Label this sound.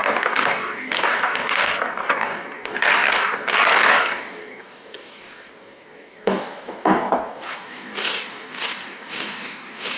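glassware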